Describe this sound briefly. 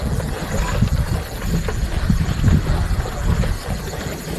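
Wind buffeting the microphone over water sloshing against a small fishing boat's hull, with faint clicks from a spinning reel being wound in to bring up a hooked fish.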